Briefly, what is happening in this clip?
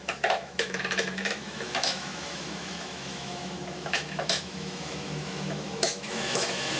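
Irregular light clicks and clattering of small hard objects being handled, over a faint low hum.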